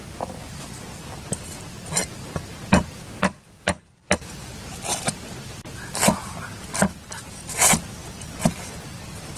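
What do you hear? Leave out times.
Cleaver chopping and slicing on a thick round wooden chopping board.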